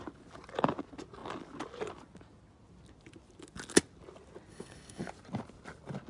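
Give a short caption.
A pony crunching and chewing carrots close to the microphone: irregular wet crunches and grinding bites.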